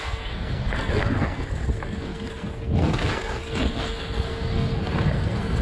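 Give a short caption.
Skis hissing and scraping over packed snow through a run of turns, with wind rushing over the microphone.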